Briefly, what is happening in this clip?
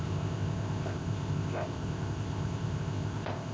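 Minced pork sizzling in a stone-coated nonstick wok while a wooden spatula stirs it.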